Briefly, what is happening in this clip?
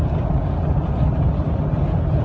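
Steady low rumble of a vehicle driving at road speed, engine and tyre noise heard from inside the cabin of the following car.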